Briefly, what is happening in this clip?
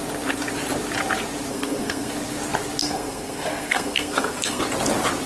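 A person chewing and biting raw beef liver and fresh herbs close to the microphone: many small wet crunches and mouth clicks, coming in clusters. A steady low hum runs underneath.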